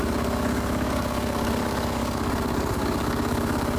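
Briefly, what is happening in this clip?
MTD White LT11 ride-on mower's petrol engine, freshly started, running steadily at an even speed.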